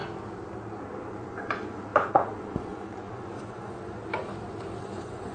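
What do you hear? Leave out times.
Knocks and clinks of a plate and a spatula against a non-stick frying pan as chopped onions are tipped in and stirred.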